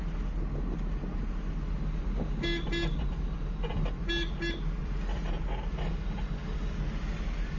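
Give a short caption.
A vehicle horn beeping in three quick double taps, each pair the same pitch, over the steady engine and road noise inside the cab of a moving Tata vehicle.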